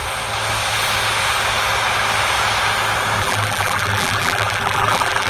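Heavy farm machine engine running steadily: an even, unbroken noise over a low hum.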